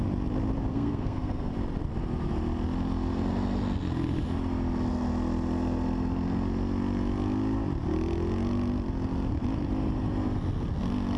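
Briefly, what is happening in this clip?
Off-road vehicle engine running hard across sand, its pitch rising and falling with the throttle, under heavy wind noise on a helmet camera.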